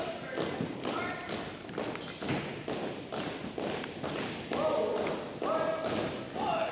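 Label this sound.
marching footsteps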